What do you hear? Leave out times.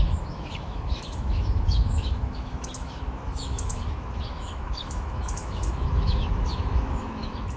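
Small birds chirping in many quick, short calls over a low, uneven rumble.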